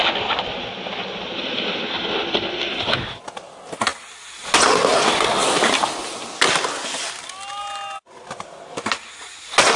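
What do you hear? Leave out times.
Skateboard wheels rolling on concrete, with sharp cracks of the board popping and slapping down on landings.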